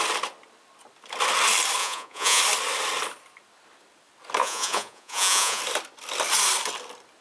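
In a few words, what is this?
knitting machine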